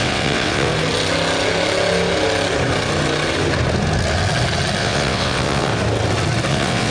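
Demolition derby cars' engines running in the arena, with one engine revving up and back down about half a second in, over a steady rumble and hiss.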